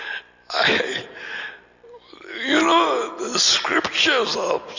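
A man's voice: a few breathy, gasping puffs of laughter, then voiced talk from about halfway through.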